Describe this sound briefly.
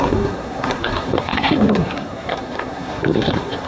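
Irregular knocks, thumps and shuffling footsteps on a wooden stage floor.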